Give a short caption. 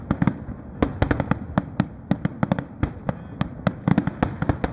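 Aerial firework shells bursting in rapid succession: deep booms over a continuous rumble, with many sharp pops and crackles.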